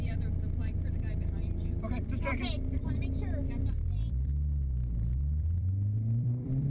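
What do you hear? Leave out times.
Supercharged four-cylinder engine of a Lotus Elise SC heard from the cockpit. Its revs rise and fall as the car brakes and slows.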